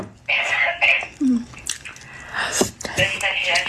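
A woman eating a mouthful of food that is too hot: wet mouth sounds with breathy puffs of air and short hummed murmurs as she tries to cool it in her mouth.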